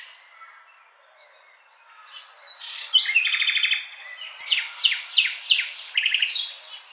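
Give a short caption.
Nightingale singing.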